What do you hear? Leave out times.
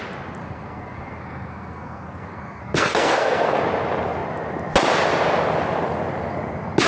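Boomer 'After Burner' consumer firework cake firing its shots.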